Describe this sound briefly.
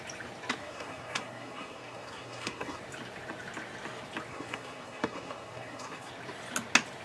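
Scattered light clicks and taps of a small tool and fingers working in the metal mechanism of an opened Technics SL-D30 turntable while grease is applied.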